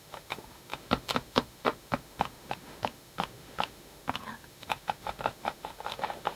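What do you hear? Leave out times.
Small whisk stirring thick, creamy hair dye mixed with conditioner in a tint bowl.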